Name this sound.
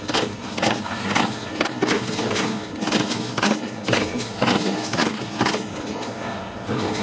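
crimping machine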